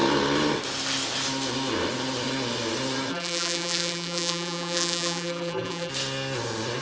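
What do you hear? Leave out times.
Electric arc welding with a Castolin Eutectic welding machine.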